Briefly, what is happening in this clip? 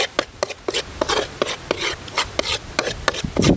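A utensil scraping and stirring rapidly around a steel wok of dark brown sauce as water is added, in quick irregular strokes.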